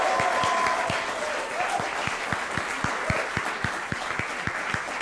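Studio audience applauding a host's entrance, a dense run of claps with some loud single claps standing out, slowly dying down.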